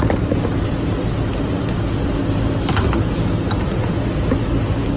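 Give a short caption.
Steady workshop machine hum with a few sharp metallic clicks.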